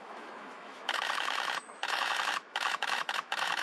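A camera shutter firing in rapid continuous bursts close to the microphone. It starts about a second in and comes as several bursts with short breaks between them.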